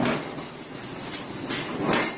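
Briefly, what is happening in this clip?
Forge-shop noise.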